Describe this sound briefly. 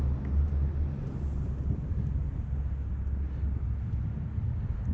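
Wind rumbling on a GoPro's microphone as a mountain bike rolls along a paved road.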